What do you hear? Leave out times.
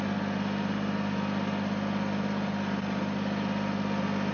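Compact tractor's diesel engine idling steadily while it warms up, one even low hum that does not rise or fall.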